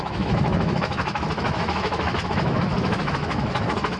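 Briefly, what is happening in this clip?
Steady low rumble of a running vehicle, with a busy background haze of small sounds over it.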